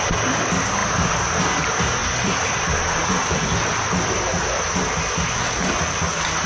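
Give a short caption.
Insects trilling steadily in one high, unbroken tone over a faint hiss.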